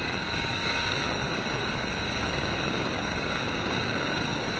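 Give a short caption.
Radio-controlled model airplane's motor and propeller running steadily in flight, heard through a camera mounted on the plane, with a continuous rush of air and a steady whine.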